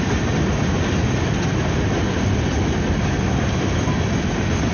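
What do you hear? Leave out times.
Empty coal cars of a Union Pacific freight train rolling steadily past on steel wheels and rails.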